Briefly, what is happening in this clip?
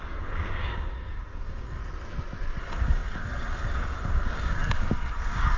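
Wind buffeting the microphone in a steady low rumble, with scattered light clicks and scrapes from climbing gear and hands and shoes moving on granite.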